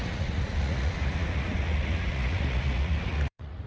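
Steady outdoor noise of wind and sea surf, with wind rumbling on the microphone. It breaks off sharply about three and a half seconds in.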